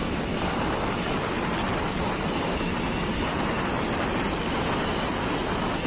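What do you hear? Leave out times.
Steady roar of wind on the microphone mixed with the rush of sea churning along the side of a bulk carrier under way, with no let-up.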